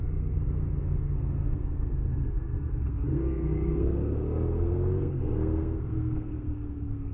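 2006 Suzuki SV650's 90-degree V-twin engine pulling under way: the revs climb, then drop at upshifts, twice in quick succession about five seconds in, before settling at a steady pitch.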